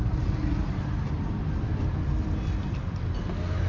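Street traffic ambience: a steady low rumble of motor vehicle engines running nearby, with occasional faint clicks and clatter over it.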